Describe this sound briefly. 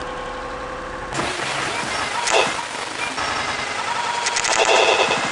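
Blowgun shots.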